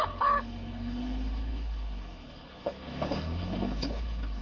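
Jeep Wrangler engine pulling at low speed as it crawls up steep sandstone, easing off about two seconds in and then revving up again, with a few sharp knocks as the tyres and chassis work against the rock.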